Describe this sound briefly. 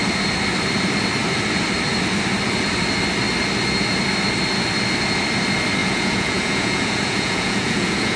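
Steady drone of running industrial machinery: a broad, even noise with a constant high whine, unchanging throughout.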